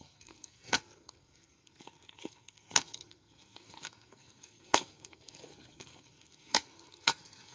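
A series of sharp wooden knocks, a stick striking wood: about every two seconds at first, then three in quick succession near the end, with a faint rustle of dry brush between them.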